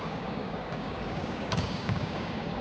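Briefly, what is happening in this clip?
Volleyballs being struck and slapping onto the court during warm-up, a few sharp smacks that echo through a large sports hall, over a steady background hubbub.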